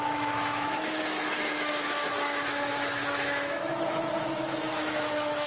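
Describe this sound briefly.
Howl of an MPI MP40PH-3C diesel locomotive passing: a loud, steady drone of several pitches together that slides slowly down and up, over the rumble of the train.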